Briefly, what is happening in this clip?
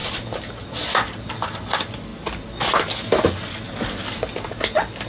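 Clear plastic shrink wrap crinkling and tearing as it is stripped off a sealed trading card box.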